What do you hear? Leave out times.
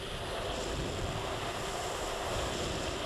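Loud, steady rush of freefall wind over a skydiver's camera microphone.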